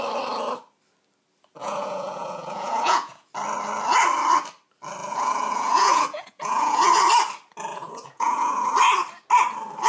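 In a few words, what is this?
dog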